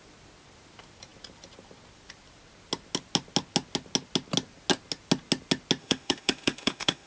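Small brass hammer tapping a flat screwdriver held against a differential shim, driving the shim down into the housing beside the carrier bearing. A few light taps about a second in, then rapid, even metal-on-metal taps, about five or six a second, from about three seconds in.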